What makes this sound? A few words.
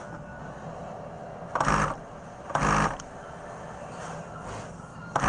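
sewing machine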